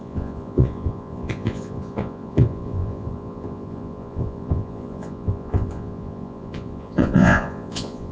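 Scattered clicks and light knocks of things being handled, with a louder double knock about seven seconds in; a faint steady hum runs underneath.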